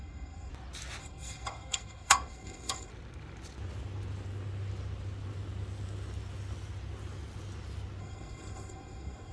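A few knocks and clicks of a metal camping pot being handled and set onto the metal grate of a portable gas stove, with one sharp metallic clank that rings briefly. Then a steady low rumble.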